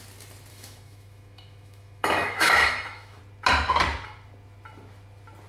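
Kitchen dishes and utensils clattering as they are handled: two short bursts of clatter, the first about two seconds in and the second about three and a half seconds in.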